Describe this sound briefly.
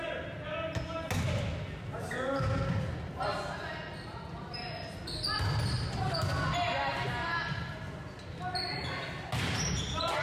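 Volleyball rally in a gym: repeated sharp hits of the ball being struck and hitting the hardwood floor, under continual shouting and chatter from players and spectators, echoing in a large hall.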